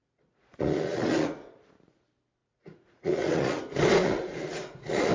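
Hand rip saw starting a cut in soft pine, its teeth rasping through the wood. There is one stroke about a second in, a pause, then a steady run of strokes at about one a second.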